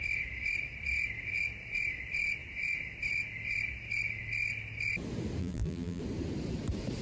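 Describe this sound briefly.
A cricket chirping.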